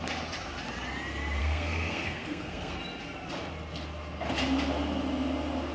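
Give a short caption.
Natural-gas engine of a Peterbilt 320 side-loader garbage truck running steadily as the truck pulls slowly forward.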